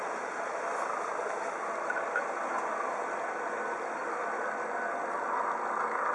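Eurocopter EC 135 police helicopter flying overhead at low altitude, its rotors and twin turbine engines giving a steady, even noise.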